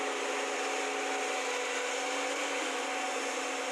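Diesel engine of a JCB tracked excavator running steadily while it digs, a constant drone of a few steady tones over a hiss.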